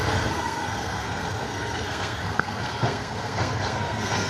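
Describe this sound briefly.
TGM8KM diesel-hydraulic shunting locomotive working under load as it pulls away.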